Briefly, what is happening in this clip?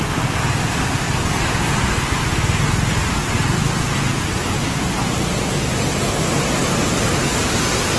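Water jetting from a burst large water main and raining down as spray, a steady rush of noise with no break.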